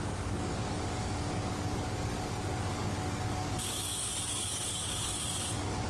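Amtrak Amfleet passenger cars standing at the platform with a steady hum from their air-conditioning and electrical equipment. About three and a half seconds in, a burst of air hisses from the train for about two seconds.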